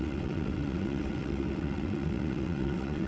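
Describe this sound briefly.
Jet airliner cabin noise.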